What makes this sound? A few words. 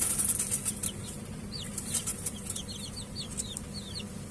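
sewing machine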